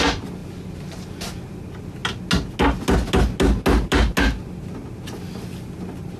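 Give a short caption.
Claw hammer tapping dowels into the pre-drilled holes of a particleboard cabinet panel.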